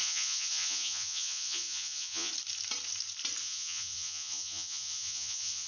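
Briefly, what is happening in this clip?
Sliced onions and mint leaves sizzling in hot ghee and sesame oil in a metal kadai.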